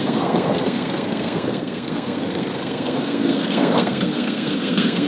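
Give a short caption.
Go-kart engine running continuously as the kart is driven, with a rushing, rattling noise over it.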